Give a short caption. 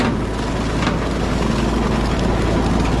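Tractor engine running steadily under load while a rotary brush cutter shreds brush, with frequent cracking and snapping of woody stems.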